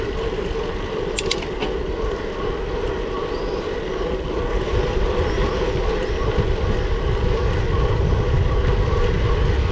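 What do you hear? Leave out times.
Wind buffeting an action camera's microphone with steady rolling noise from a moving bicycle.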